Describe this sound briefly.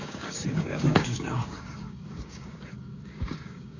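Indistinct voices over a steady low hum, with a few sharp small clicks from handling the wiring and jumper at a boiler's switching relay.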